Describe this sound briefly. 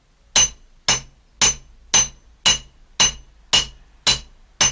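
Hammer striking a flat iron bar on an anvil. A light blow comes first.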